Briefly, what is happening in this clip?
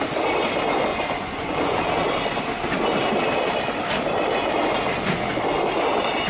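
Container wagons of a freight train rolling past close by.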